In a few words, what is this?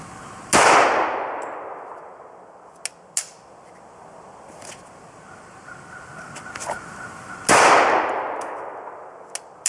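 pistol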